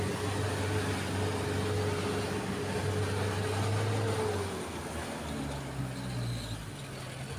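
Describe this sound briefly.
A vehicle's engine runs steadily under way with a constant low hum, heard from on board.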